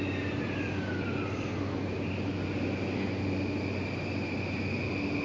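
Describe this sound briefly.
Electric train running, a steady rush of noise with faint high whines gliding in pitch.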